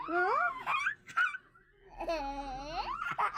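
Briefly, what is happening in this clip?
A toddler laughing in a string of short, high-pitched bursts that rise and fall in pitch.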